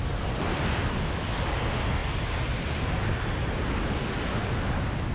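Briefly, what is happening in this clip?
Ocean surf breaking and washing up a sandy beach, with wind noise on the microphone.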